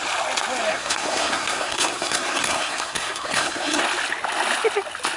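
Repeated sharp splashing and sloshing of water as a Canada goose caught in a beaver trap struggles while being freed by hand.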